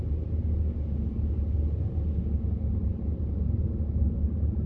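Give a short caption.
Road noise heard from inside a moving car: a steady low rumble of engine and tyres.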